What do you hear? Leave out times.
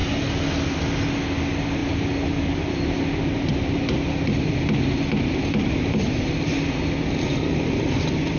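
Construction-site and traffic noise.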